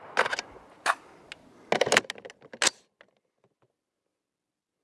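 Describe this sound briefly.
Gunfire from an AR-15 carbine.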